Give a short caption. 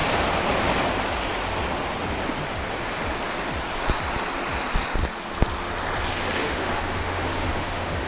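Small ocean waves washing over a shallow rocky shoreline, with wind buffeting the microphone.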